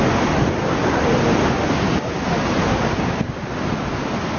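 Rushing water of a rocky stream, a steady loud hiss, with wind buffeting the microphone; the hiss eases off briefly a little past the middle.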